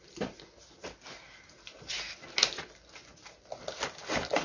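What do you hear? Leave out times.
Clear plastic blister tray and small plastic parts bag handled by hand: scattered faint crinkles and clicks of thin plastic.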